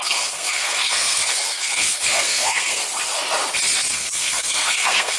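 Compressed air hissing steadily from a blow-gun nozzle, blowing dirt out of the passages of a small plastic carburetor part to clear its blocked jets.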